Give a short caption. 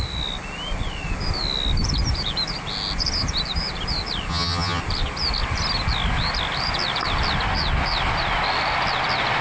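Small birds singing in quick chirps and trills over a low, uneven rumble.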